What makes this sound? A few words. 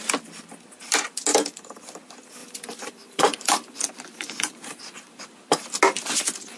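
bandsaw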